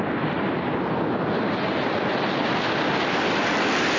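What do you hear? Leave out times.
Jet noise from a B-2 Spirit's four General Electric F118 turbofans, a steady rushing roar.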